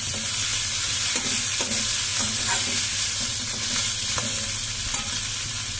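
Crushed boiled potatoes sizzling in hot oil in a metal kadhai while a spatula stirs them, with a few short scrapes and knocks of the spatula against the pan.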